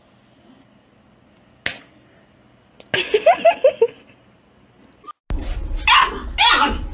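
A dog barks twice in quick succession near the end. Earlier, about halfway, comes a short run of higher yips, and a single click a little over one and a half seconds in.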